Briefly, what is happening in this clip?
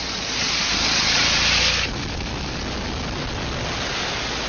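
Ural sidecar motorcycle's flat-twin engine running while riding, under a steady rush of wind and water noise, as the bike splashes through a shallow river.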